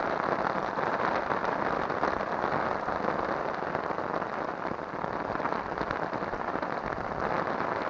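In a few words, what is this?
rain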